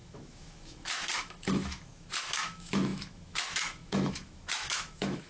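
Meto 2600-series handheld labeling gun being squeezed and released over and over to print labels: a quick series of sharp plastic clicks, often in close pairs, starting about a second in.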